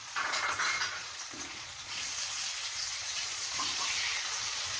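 Sliced onions sizzling in hot oil and butter in a kadai while they are stirred with a spatula. The sizzle jumps up sharply about half a second in and then keeps going steadily. The oil is hot enough to fry.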